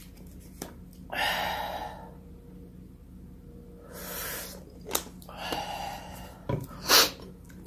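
A man breathing out hard and sniffing in several short noisy gusts against the burn of extra-spicy noodles, with a few sharp mouth clicks in the last two seconds.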